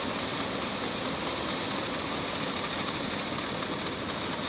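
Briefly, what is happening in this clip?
Homemade bandsaw sawmill running, its blade cutting through a walnut log with a loud, steady sound.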